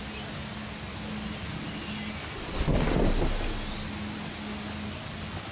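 Woodland ambience with small birds chirping in short high phrases, over a faint low hum. About two and a half seconds in comes a brief cluster of thuds and rustling.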